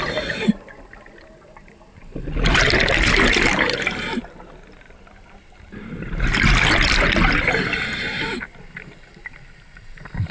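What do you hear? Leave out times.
Scuba diver's breathing heard underwater.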